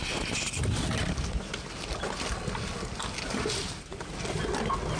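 Elephants moving right over the microphone: scattered clicks, rustles and soft low thuds.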